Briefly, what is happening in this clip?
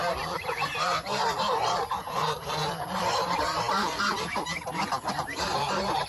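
A flock of domestic geese honking.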